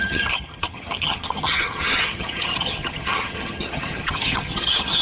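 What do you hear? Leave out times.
Mukbang eating sounds: fingers scooping rice on a plate, with chewing, lip smacks and short sharp clicks.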